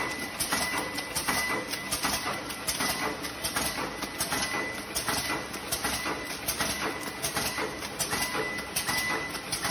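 Vertical form-fill-seal powder packing machine with an auger filler running, cycling steadily through forming, filling and sealing pouches: a continuous clatter of clicks and knocks, with a high whine that keeps starting and stopping.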